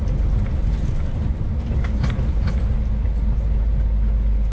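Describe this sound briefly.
Scania S500 truck driving.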